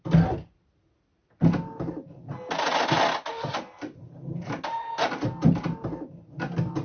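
Irregular clicking and rattling of plastic thread spools being handled beside an embroidery machine, starting about one and a half seconds in, after one short knock about half a second in.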